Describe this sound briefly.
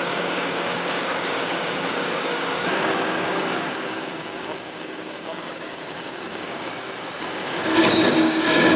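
CNC turning center cutting carbon steel in a run of separate operations (turning, grooving, turnmill drilling).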